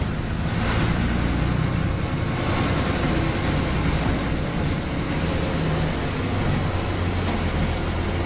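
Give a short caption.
Mitsubishi Fuso city bus's engine running as the bus drives through town, heard from inside the passenger cabin. The engine note rises and falls several times as the bus pulls through traffic.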